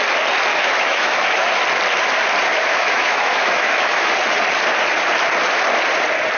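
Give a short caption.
Large stadium crowd applauding, a steady, dense wash of clapping from thousands of hands.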